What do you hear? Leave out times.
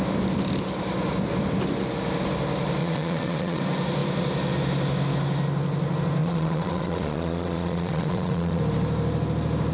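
KiHa 40 diesel railcar in motion, heard from inside the car: a steady low diesel engine drone mixed with wheel and rail noise, with a few sharp clicks early on.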